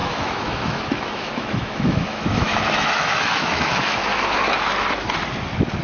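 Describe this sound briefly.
Wind buffeting the microphone with irregular low thumps, over street traffic noise.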